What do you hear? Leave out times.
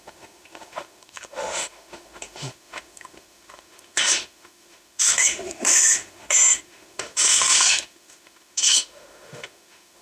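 Metal spoon scraping and clinking against a steel plate, gathering up the last egg noodles, in repeated bursts of clatter. Quieter stretches of chewing noodles come between the bursts.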